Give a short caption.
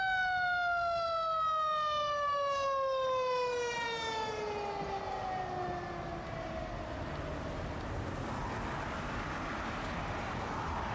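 Fire engine sirens wailing. A long wail falls and slowly rises again.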